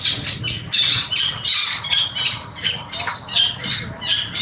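Baby macaque crying: a rapid string of short, high-pitched squeals, several a second, that stops just before the end.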